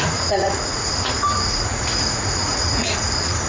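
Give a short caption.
Crickets chirping steadily in a continuous high trill, with a couple of sharp clicks and a brief faint voice sound.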